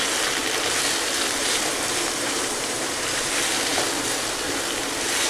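Chopped onion, tomato and green peas sizzling steadily in hot oil in a non-stick kadhai as they are sautéed with a silicone spatula.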